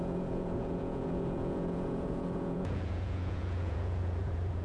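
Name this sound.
outboard motor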